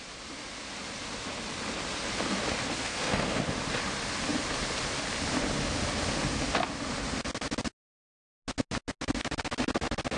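Snow-and-ice avalanche coming down a frozen waterfall: a steady rushing rumble that builds over the first couple of seconds. About three quarters of the way through it breaks into rapid stutters and a short full dropout, the glitches of a recording recovered after the camera battery died.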